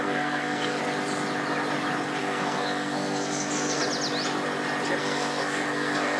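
A 50 hp outboard motor running steadily under power as a bass boat is driven up onto its trailer. A few short high chirps come about halfway through.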